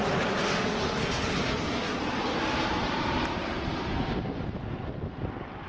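Airbus A330-300 passing low overhead on landing approach with gear down: the rushing noise of its two Rolls-Royce Trent 700 engines, fading gradually as the jet moves away.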